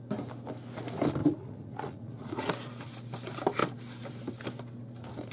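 Hands rummaging in a cardboard shipping box of art supplies: rustling packaging with scattered light knocks and clicks as items are handled, over a steady low hum.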